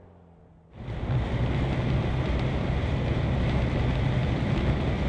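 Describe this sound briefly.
Ford Bronco cruising at about 50 mph, heard from inside the cabin.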